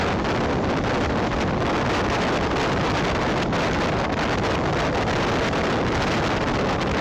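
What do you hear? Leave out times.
Loud, steady rushing noise of a sleeper train running at speed, heard at the carriage window, with wind buffeting the microphone.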